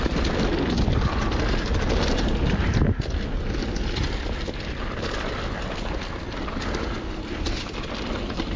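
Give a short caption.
Wind buffeting the microphone over the crunch and rattle of a downhill mountain bike rolling fast down a rough dirt trail, with a few brief dips.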